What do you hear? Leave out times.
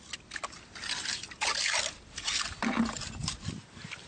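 Shallow water sloshing and trickling, with short scrapes and clicks, as metal beachcombing tongs poke and dig among shells, stones and wet mud in a tidal pool.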